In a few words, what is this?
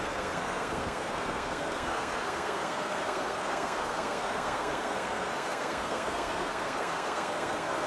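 river rapids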